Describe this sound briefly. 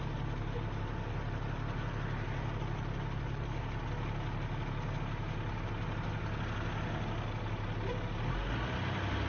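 Fire engine's diesel engine running as the rig drives, heard from inside the cab as a steady drone.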